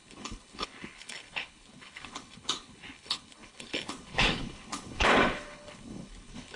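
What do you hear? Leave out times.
Handling noises from an arm being worked on a treatment table: scattered light clicks and sleeve rustles.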